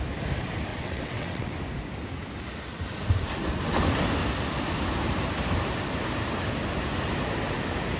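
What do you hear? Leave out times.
Ocean surf breaking and washing over shoreline rocks, with wind buffeting the microphone.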